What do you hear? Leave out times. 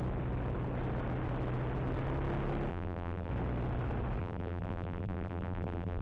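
Single-engine piston propeller plane's engine and propeller running steadily in flight, heard loud inside the cockpit: a constant low drone over rushing noise, its tone shifting slightly now and then.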